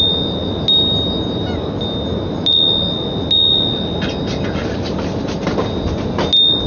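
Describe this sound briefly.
Japanese fūrin wind bell ringing in the breeze: a run of single clear, high strikes, each ringing out and fading.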